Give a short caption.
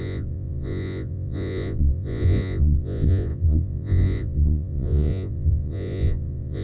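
Barn owl nestlings giving their begging calls.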